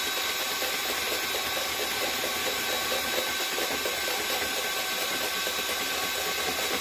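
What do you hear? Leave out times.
Electric hand mixer running steadily, its beaters whipping egg yolks in a plastic jug, with a steady motor whine.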